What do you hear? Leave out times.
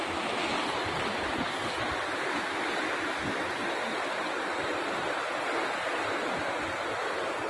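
Kunhar River rapids rushing over boulders: a steady, unbroken sound of white water.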